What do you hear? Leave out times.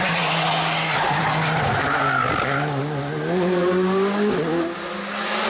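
Škoda Fabia R5 rally cars at full attack, their turbocharged four-cylinder engines revving hard, the pitch climbing and dropping with each gear change, with tyre squeal as they slide through the corners.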